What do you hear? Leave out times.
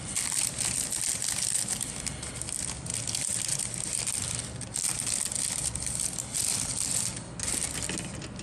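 Plastic model-kit sprues being handled.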